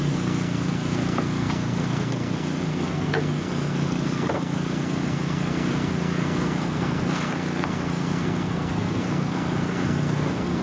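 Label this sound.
pressure washer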